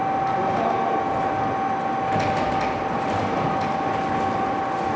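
Double-shaft shredder, driven by two 30 kW electric motors, running under load as its cutters tear through baled cardboard: a steady whine over dense grinding and crackling, with a few sharper cracks about two and a half seconds in.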